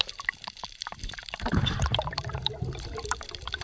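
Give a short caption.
Underwater sound through a camera housing.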